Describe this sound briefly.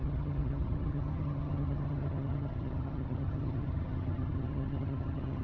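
Diesel railcar of the Kanto Railway Joso Line, heard from inside the cabin as it pulls away from the station and accelerates: a steady engine and transmission drone with whines that rise slowly in pitch over the rumble of the wheels.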